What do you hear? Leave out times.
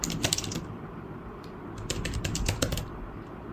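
Keys of a tablet's attached physical keyboard clicking in short bursts of typing.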